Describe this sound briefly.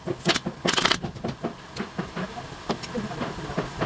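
Workshop clicks and knocks.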